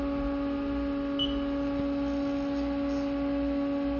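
Steady electrical hum of a Haas CNC milling machine standing powered up: a few fixed tones over a low rumble. A brief faint tick about one and a half seconds in.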